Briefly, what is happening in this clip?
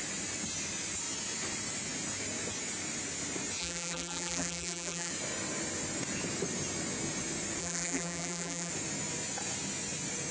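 Automatic hot foil stamping machine running: a steady, even mechanical noise with a constant hiss.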